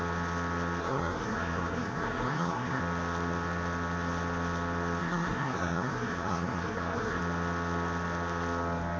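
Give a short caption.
A small boat's motor running steadily at an even speed while under way.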